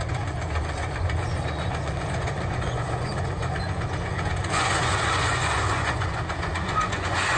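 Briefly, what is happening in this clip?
Churchill Mk III tank's Bedford twin-six petrol engine running as the tank drives, a steady low hum.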